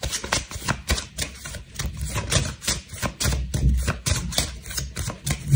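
A deck of Giovanni Vacchetta tarot cards being shuffled by hand: a quick, even run of card slaps and clicks, about four or five a second.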